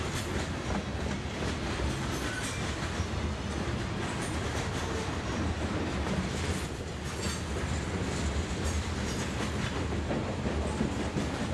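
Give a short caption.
Covered hopper cars of a CSX phosphate freight train rolling past, their steel wheels clattering steadily on the rails.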